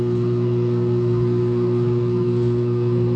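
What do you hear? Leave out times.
A steady machine hum, unchanging throughout, made of a few constant low pitches over a low rumble.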